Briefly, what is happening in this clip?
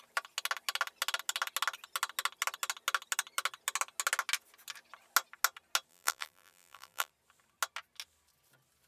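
Carving chisel cutting into a wooden panel: fast runs of sharp tapping clicks as the wood is chipped away.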